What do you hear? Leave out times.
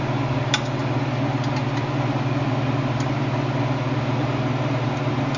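A steady low mechanical hum of a kitchen appliance, with a few light clicks of metal tongs against a glass baking dish as the pieces of baked chicken are turned over.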